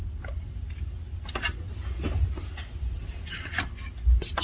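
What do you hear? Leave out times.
Soldering iron and copper desoldering braid working solder off small circuit-board pads: scattered faint clicks and taps over a low steady hum.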